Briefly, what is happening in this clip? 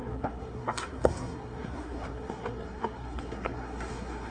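A person chewing a mouthful of hibachi food with the mouth close to the microphone.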